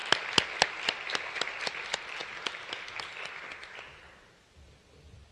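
Audience applauding, with one loud clapper standing out at about four claps a second; the applause dies away about four and a half seconds in.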